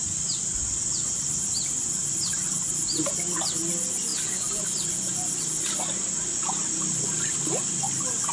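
Steady high-pitched insect chorus with a fast pulse, like crickets or cicadas. Short falling chirps repeat about twice a second through the first half, with faint irregular splashing from people wading in the pond.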